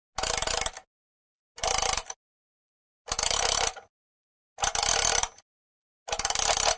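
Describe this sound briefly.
Seven short bursts of workshop noise from plywood decking sheets being handled and pushed onto a steel trailer frame. Each burst is cut off abruptly into silence.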